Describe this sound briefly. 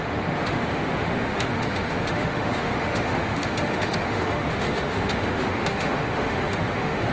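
Computer keyboard keys clicking irregularly as someone types on a Dell keyboard, over a steady background hiss.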